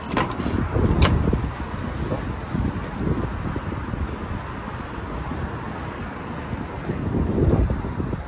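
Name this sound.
wind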